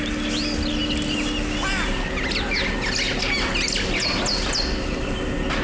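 Several wild birds calling: a few arching chirps, then a run of quick, falling whistled notes about three and a half seconds in.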